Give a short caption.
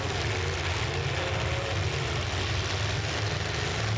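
Engines of several full-size pickup trucks running together in a demolition derby, a steady deep rumble with engine pitches rising and falling as drivers rev.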